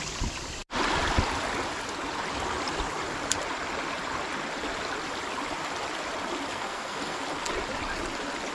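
Shallow creek water running over rocks in a riffle, a steady flowing sound. It cuts out for an instant about half a second in, then goes on a little louder.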